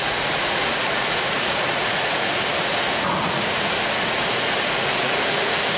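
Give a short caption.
Steady industrial machine noise from bakery dough-handling equipment, with a thin high whine from the dough-bowl lift-tipper's drive.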